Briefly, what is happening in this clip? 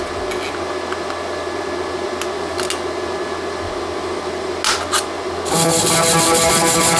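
Aviation snips cutting thin sheet metal: a few small snips.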